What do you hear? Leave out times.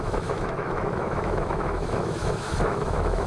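Strong wind buffeting the microphone in a steady, loud rumble, with the rush of breaking surf beneath it.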